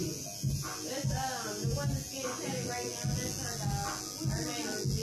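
Tattoo machine buzzing steadily.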